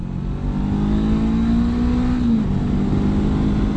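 Honda CB500X's 471 cc parallel-twin engine pulling hard as the motorcycle accelerates out of a corner, its note climbing, dipping once about two and a half seconds in, then climbing again. Wind rush runs under it.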